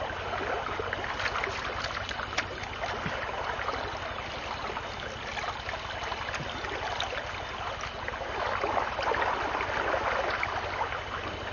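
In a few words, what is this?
gold pan water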